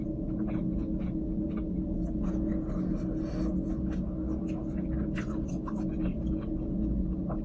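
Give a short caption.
Close-miked crunching and chewing of crispy fried chicken: irregular short crisp crunches over a steady low hum.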